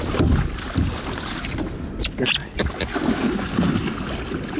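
Water splashing and hollow knocks and clatters against a plastic fishing kayak, with a quick run of sharp clatters about two seconds in.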